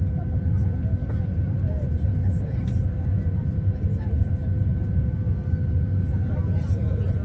Aeroplane Cabin
Loopable recording of ambience in the cabin of an aeroplane prior to takeoff, with engine noise and voices of passengers. TUI flight from Manchester July 2018, 737 (I think). Recorded with Voice Recorder on a Samsung Galaxy S8 smartphone and edited with Adobe Audition.
airplane, cabin, people, transport